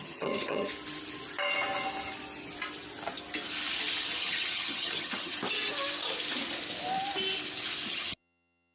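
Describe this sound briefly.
Cooking at a stove: metal utensils clink, knock and scrape against a griddle and pots.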